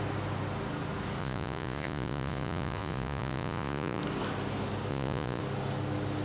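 Insects chirping in short high-pitched pulses about twice a second, over a steady low hum; two sharp clicks a few seconds apart.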